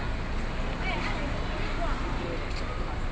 湯圍溝溫泉公園, Jiaosi Township - Small Square
Tourist, Traffic Sound, Various shops sound
Sony PCM D50+ Soundman OKM II